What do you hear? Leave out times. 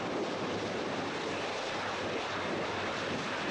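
Airbus A400M's four Europrop TP400-D6 turboprop engines, with their eight-bladed propellers, running loud and steady as the aircraft rolls along the runway.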